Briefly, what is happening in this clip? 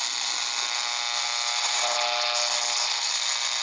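Degen DE1106 shortwave receiver's speaker hissing with static while it is tuned across the 31-metre band.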